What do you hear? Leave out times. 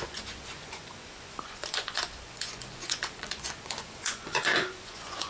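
Small plastic bag of game pegs crinkling as it is handled and cut open, a scatter of short crackles and clicks.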